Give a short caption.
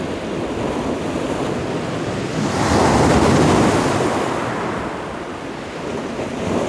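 Waves breaking and washing up a shingle beach.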